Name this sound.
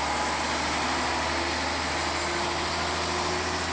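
truck engine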